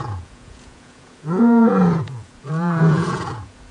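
Male lion roaring: three long, low calls of about a second each. The first trails off just after the start, and the other two follow close together from about one and a half seconds in.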